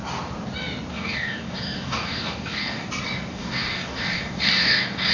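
Relaxed chimpanzee making its bird-like calls: a run of short, squeaky, high-pitched calls, about two a second, some bending in pitch, getting louder near the end.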